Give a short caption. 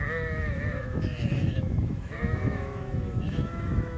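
A large flock of sheep bleating, many calls overlapping one after another, over a steady low rumble.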